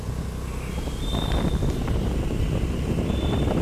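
Wind buffeting the microphone over the steady engine and tyre noise of a moving two-wheeler, heard from the pillion seat. Two short high beeps sound about two seconds apart.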